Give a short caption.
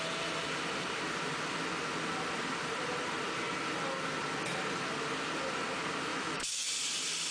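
Ultrasonic packaging welding machine running a sealing cycle.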